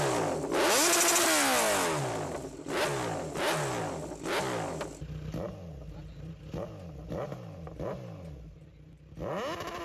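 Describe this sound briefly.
2024 Kawasaki Z900's 948cc inline-four with an aftermarket full-system exhaust, idling and revved repeatedly in quick throttle blips.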